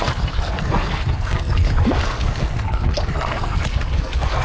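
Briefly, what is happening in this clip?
Kayak being paddled on open water: paddle strokes splashing and water sloshing along the hull, over a steady low rumble.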